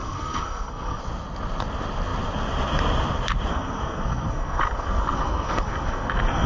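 Wind buffeting the microphone of a skier moving downhill, over skis sliding on packed snow, with several short, sharp scrapes of ski edges, most of them in the second half.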